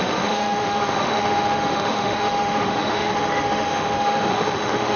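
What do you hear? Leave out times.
Steady drone of a high-speed shuttle boat under way, heard inside its passenger cabin: a dense machinery rush with several steady high whining tones, unchanging in level.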